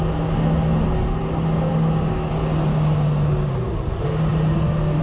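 Motorcycle engine running steadily while riding at speed, with wind noise rushing over the microphone. The engine note dips briefly about three and a half seconds in, then picks up again.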